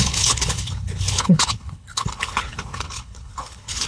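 Eating sounds: chewing and crunching with some handling of food, and a short voiced sound from the eater about one and a half seconds in.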